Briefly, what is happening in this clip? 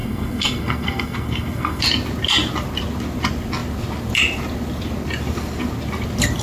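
Close-miked chewing of a mouthful of soft rice with soybean-paste stew, broken by scattered sharp clicks.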